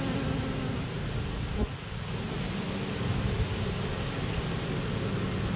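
A mass of honeybees buzzing steadily, with one sharp knock about one and a half seconds in.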